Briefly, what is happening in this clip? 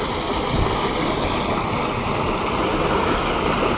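Steady rush of water pouring out of a corrugated culvert pipe into a river.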